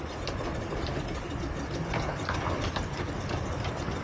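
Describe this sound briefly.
Two miniature steam locomotives double-heading a 12¼-inch gauge train, running at speed with a steady low rumble. Scattered sharp clicks come through all along.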